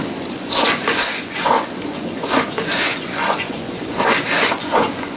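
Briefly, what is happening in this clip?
Kitchen knife chopping raw fat on a wooden cutting board: irregular knocks of the blade against the board.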